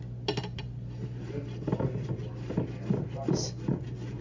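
A soft, microwaved potato rubbed across a flat metal cheese grater, with faint rasping and the grater knocking against a plate in sharp, irregular clinks, about six or seven of them.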